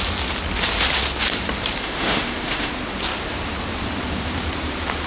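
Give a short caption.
Dry beech leaf litter rustling and crackling as a stick rakes it aside to clear the ground, in irregular strokes.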